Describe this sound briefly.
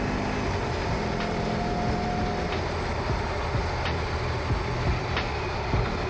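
BMW R 18 Transcontinental's 1802 cc boxer twin running under way, with road and wind noise.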